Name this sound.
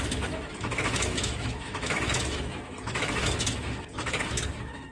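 machine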